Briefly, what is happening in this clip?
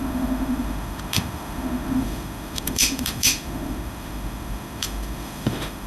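Sharp clicks of a disposable lighter being struck, some in quick runs of three, as it is lit again and again to singe the edges of an organza ribbon petal so they curl inward.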